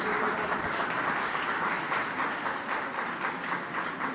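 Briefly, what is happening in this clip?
Audience applauding.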